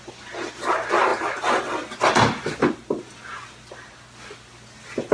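Knee hockey play with plastic mini sticks: a stretch of scuffling, then a single sharp stick hit about two seconds in, followed by a few lighter taps.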